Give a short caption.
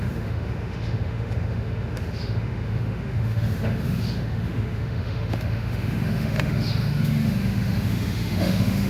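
Puppies eating together from a plastic bowl.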